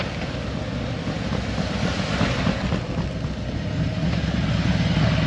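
Motorcycle engines rumbling, growing louder as the bikes approach.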